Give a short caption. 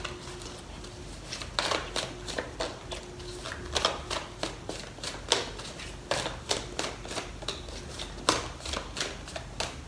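A deck of oracle cards being shuffled by hand, with a dense, irregular run of sharp card snaps and clicks, and cards laid down one at a time onto a cloth.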